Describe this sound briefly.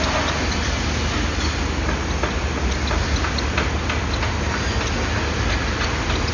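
Steady low rumble with many faint, irregular ticks and clicks scattered over it.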